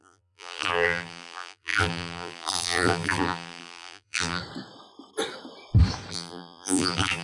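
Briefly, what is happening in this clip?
Close-miked eating sounds from two people: wet chewing and lip-smacking in short irregular bursts.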